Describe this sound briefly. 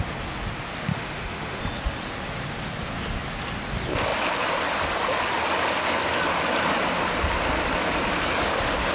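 Small waves lapping and washing among the stones of a rocky lakeshore: a steady splashing hiss.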